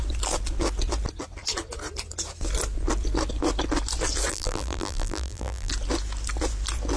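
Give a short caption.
Close-miked eating sounds: chewing, with the wet, sticky handling of sauce-glazed braised meat in plastic-gloved hands, heard as a dense run of small clicks and smacks.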